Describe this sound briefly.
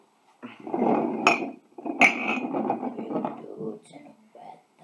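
Ceramic mugs knocked together and slid around on a wooden tabletop as they are shuffled. There are several sharp clinks.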